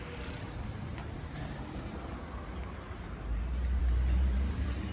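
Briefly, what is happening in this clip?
Street traffic.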